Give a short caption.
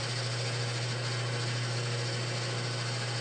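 South Bend 13-inch lathe running, a boring bar cutting inside a workpiece spinning in a three-jaw chuck: a steady motor hum.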